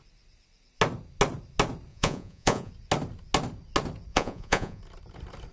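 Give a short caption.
Hammer driving nails through metal angle brackets into a wooden railing and posts.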